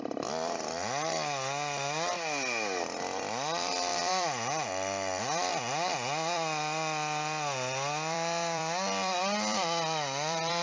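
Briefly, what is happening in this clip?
Gas chainsaw cutting crosswise through a thick log, the engine held at high revs under load, its pitch wavering as the chain bites.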